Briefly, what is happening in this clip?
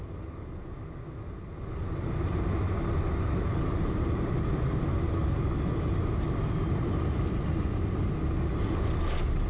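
Boeing 747-400 landing rollout heard from inside the cabin at a window seat behind the wing.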